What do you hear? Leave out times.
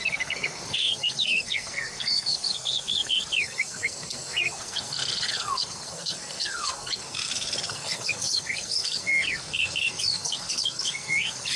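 A dense chorus of songbirds chirping and whistling in quick succession, with several whistles that drop steeply in pitch, over a steady high hiss.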